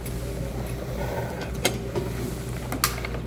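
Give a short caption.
Utensils clinking against dishes at a meal table: a few separate knocks.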